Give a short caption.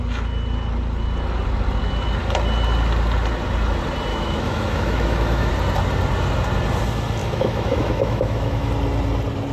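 Scania S500 tractor unit's 13-litre straight-six diesel running steadily with a low drone as the truck manoeuvres at low speed.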